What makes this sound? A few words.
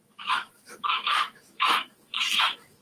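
dog brush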